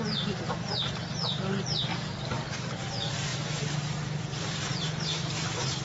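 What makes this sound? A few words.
chick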